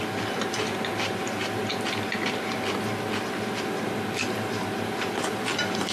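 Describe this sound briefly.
Eating at the table: small scattered clicks and taps, in a few clusters, over a steady low room hum.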